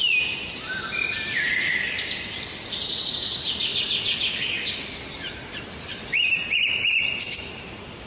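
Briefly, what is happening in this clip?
Several songbirds singing in the open.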